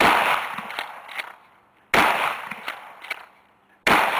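Three shots from a Remington 870 pump-action shotgun with low-recoil 00 buckshot, about two seconds apart, the last one near the end. Each shot is followed by an echo that fades over a second or more. Quieter clacks come between the shots as the pump is worked.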